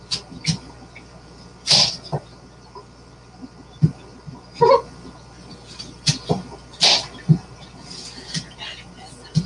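Kitchen knife slicing an apple and knocking on a cutting board: a dozen or so short, sharp, irregular knocks, the loudest about two and seven seconds in.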